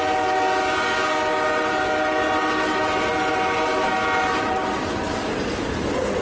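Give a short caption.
Canadian Pacific double-stack intermodal freight train passing at speed.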